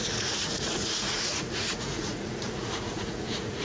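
Soft, scratchy rubbing and rustling right up against the microphone, as in close-up ASMR ear cleaning, for about the first two seconds, followed by a few faint light ticks.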